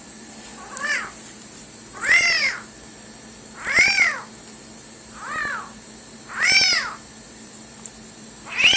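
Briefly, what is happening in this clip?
Small kitten meowing over and over.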